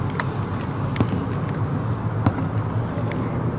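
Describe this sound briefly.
Steady low outdoor rumble with a few faint, short clicks and taps as multimeter test leads are handled against a battery pack.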